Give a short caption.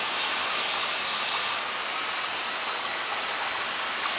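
Steady high-pitched hiss of outdoor ambience, with faint high tones that come and go and a few soft clicks.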